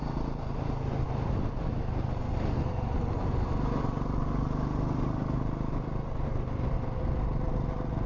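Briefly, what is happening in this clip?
Motorcycle engine running steadily at cruising speed under loud wind rush, heard from on the bike.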